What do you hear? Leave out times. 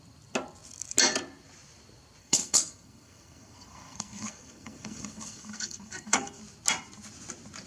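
Scattered sharp metal clinks and clanks, a dozen or so, of hand tools and hardware against the steel winch mount and roller fairlead as the winch is fitted.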